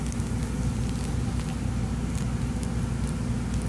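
Orange Fanta poured from a can onto ice cream, the soda fizzing with faint scattered crackles, over a steady low background hum.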